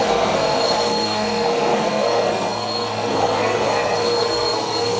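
Corded upright vacuum cleaner running steadily as it is pushed over a hardwood floor: a constant motor noise with a high whine.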